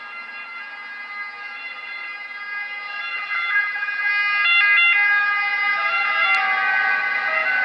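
Italian ambulance siren wailing in steady alternating tones, growing louder about halfway through as the ambulance approaches on an emergency run.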